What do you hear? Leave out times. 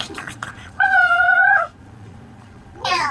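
Meowing.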